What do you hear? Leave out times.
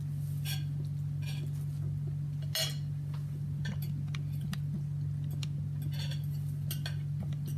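Metal cutlery clinking and tapping on plates and food containers as people serve themselves and eat.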